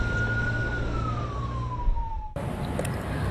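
An emergency-vehicle siren holding one steady tone, then falling in pitch for about a second and a half and cutting off suddenly about two and a half seconds in, over a low engine rumble from heavy vehicles.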